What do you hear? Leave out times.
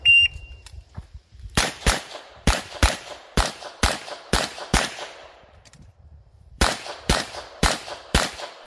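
A shot-timer beep.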